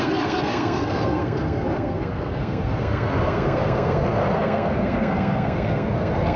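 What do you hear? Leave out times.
Jet noise from an F/A-18 Hornet fighter flying a display: a loud, steady rushing rumble without a break.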